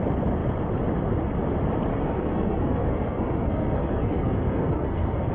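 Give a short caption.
Fast, swollen river rushing steadily past, a continuous even rush of water.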